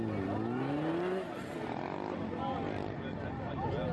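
Suzuki SV650S's V-twin engine revving through a tight low-speed turn. Its pitch dips, then climbs steadily for about a second before dropping away, with further short rises and falls after.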